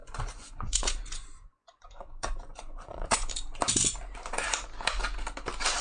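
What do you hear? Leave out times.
Cellophane wrapper and a foil trading-card pack crinkling and tearing as they are opened by hand, in irregular bursts with short pauses.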